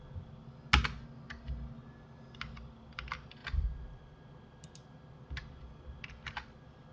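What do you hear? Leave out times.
Irregular keystrokes and clicks on a computer keyboard while shortcuts are entered in a 3D modelling program.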